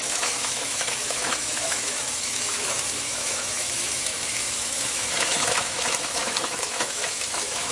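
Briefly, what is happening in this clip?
Steady sizzling hiss of the cauliflower cheese soup cooking in the pot on the stove.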